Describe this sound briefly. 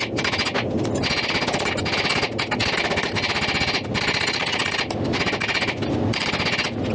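Hand hammer striking a red-hot steel bar on an anvil.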